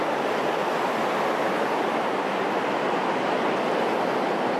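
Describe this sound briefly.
Atlantic surf breaking along a beach: a steady, continuous rushing wash of waves with no separate crashes standing out.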